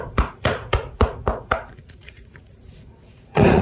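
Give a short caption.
Knife chopping on a cutting board: a few short runs of strokes.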